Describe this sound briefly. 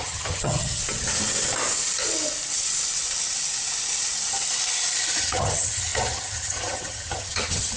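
Whole masala-marinated chicken frying in ghee in a wide metal pan, a steady sizzle. A wooden spatula and metal tongs scrape and knock against the pan as the chicken is turned.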